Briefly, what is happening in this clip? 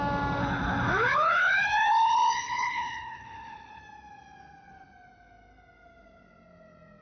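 Fire engine's air horn held in two long blasts, the pitch sagging slowly through each, over the truck's engine rumble.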